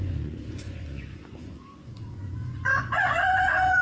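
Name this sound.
rooster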